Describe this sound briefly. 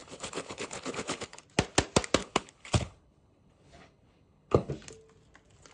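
Plastic wrapping on a stack of pressed popcorn cakes being torn open and crinkled by hand, with sharp clicks as the cakes are handled, and a few short pauses.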